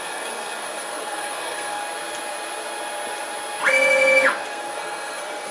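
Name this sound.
stepper motor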